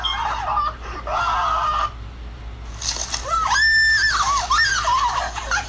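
Shrill voices squealing and screaming, with one long high scream about four seconds in, heard as playback through a device's small speaker.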